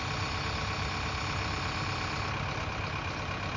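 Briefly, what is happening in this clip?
Heavy machinery engine idling steadily: a constant low hum with a faint steady whine over it.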